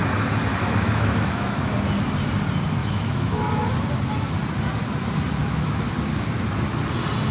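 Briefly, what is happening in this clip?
Steady outdoor street ambience: a continuous low rumble of road traffic.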